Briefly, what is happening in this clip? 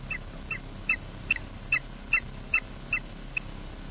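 Osprey alarm calls given while defending the nest.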